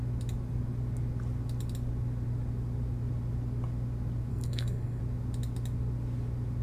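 Computer mouse clicks in small groups, singles and quick doubles and triples, faint over a steady low electrical hum.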